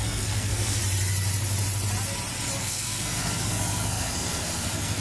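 Heavy vehicle engine idling steadily: a loud low hum under a hiss, with a thin high whine above it.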